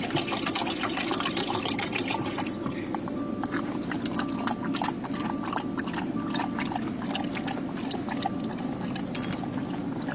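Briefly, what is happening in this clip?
A puppy lapping water from a bowl: a fast, steady run of small wet clicks and splashes.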